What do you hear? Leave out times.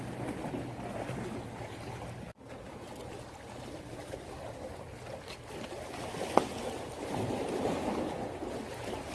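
Sea waves washing against a rocky breakwater with wind on the microphone. A steady low hum runs under it for the first two-thirds and stops abruptly, with a couple of sharp clicks.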